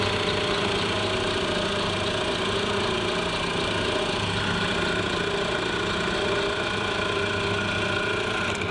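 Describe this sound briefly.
Pillar drill running steadily while a 35 mm Forstner bit bores through a wooden board, a constant motor hum under a dense hiss of the bit cutting wood.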